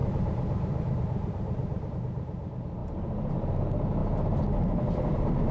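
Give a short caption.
City bus engine and road noise heard from inside the cabin.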